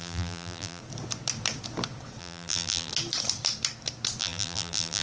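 A run of short, sharp clicks: a few scattered ones at first, then a steady string of about three to four a second from a little past halfway.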